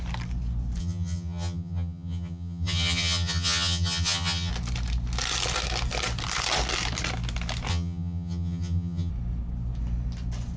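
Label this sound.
plastic wrapping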